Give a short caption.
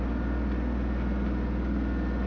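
New Holland TC33 compact tractor's diesel engine running steadily under load while driving a County Line 5-foot PTO rototiller whose tines grind up weeds and soil.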